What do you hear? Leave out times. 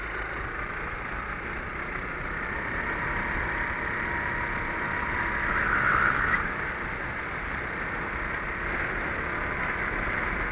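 Racing kart engine heard from on board at speed, its note rising and falling as the kart goes through corners and along straights, over a steady low rumble of wind and vibration on the microphone.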